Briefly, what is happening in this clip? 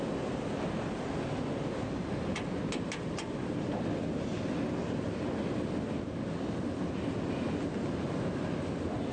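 1994 Thyssen inclined elevator car travelling along its sloped track, a loud steady rumble.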